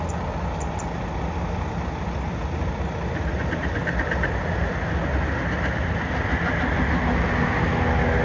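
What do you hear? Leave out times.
Distant Airbus A320 jet airliner's CFM56 engines at takeoff power.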